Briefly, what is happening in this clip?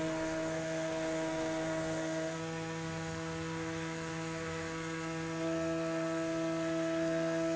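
Onboard sound of a radio-controlled model plane's motor and propeller at high throttle: a steady buzzing drone with a clear pitch through the takeoff and climb.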